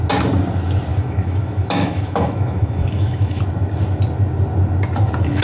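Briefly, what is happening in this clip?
A metal ladle scooping goat trotters and gravy out of an aluminium pressure cooker: scattered clanks and scrapes against the pot.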